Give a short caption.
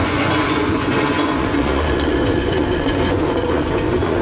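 Aveling & Porter steam road roller running, with a steady, loud mechanical clatter.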